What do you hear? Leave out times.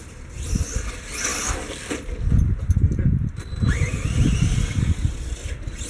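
Electric RC monster truck (Blackout XTE Pro) driving fast over grass.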